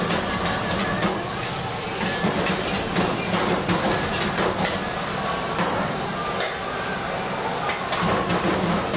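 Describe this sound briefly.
Vegetables being stir-fried in a wok over a gas wok burner: a steady hiss and sizzle, with a metal wok ladle clanking and scraping against the pan many times.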